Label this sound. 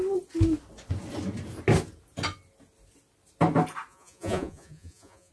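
cutlery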